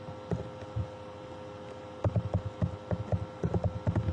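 Computer keyboard being typed on: a few separate keystrokes, then a quicker run of keystrokes from about two seconds in, over a faint steady hum.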